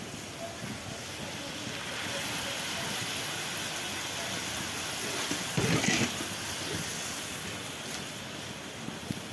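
Water poured from a kettle onto pieces of goose in a hot sac (convex iron griddle), sizzling and hissing steadily; the hiss builds from about two seconds in and eases off near the end. A quick pair of sharp knocks about six seconds in.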